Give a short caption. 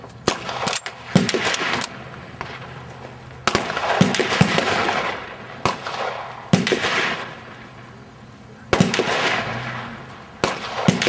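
Gunshots on a shooting range.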